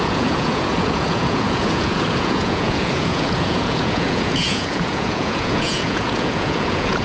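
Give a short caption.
Small mountain headwater stream running fast over rocks, a steady close rush of water.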